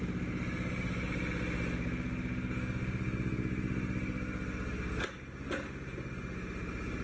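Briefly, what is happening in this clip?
Hokuto 220HD mini excavator's engine running under hydraulic load as the boom, arm and swing are worked.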